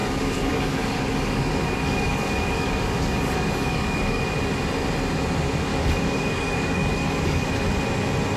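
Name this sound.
jet engine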